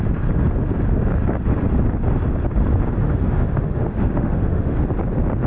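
Steady wind rushing over the microphone of a moving camera, mixed with the noise of passing road traffic.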